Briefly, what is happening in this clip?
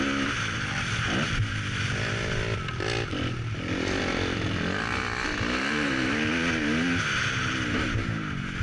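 Motocross bike engine heard from on board, revving up and dropping back again and again as the rider works through the gears around a dirt track, with a few sharp knocks from the bike along the way.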